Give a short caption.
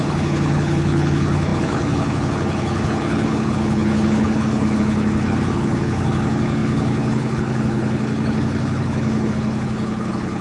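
Square-body pickup's engine running as the truck is driven slowly off the lift and out of the shop, its speed rising and falling several times. It is the first run after the Turbo 350 transmission was refitted.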